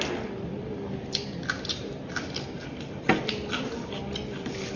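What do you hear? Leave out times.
Hand mixing rice and curry on a steel plate: soft squishing with scattered sharp clicks of fingers against the metal.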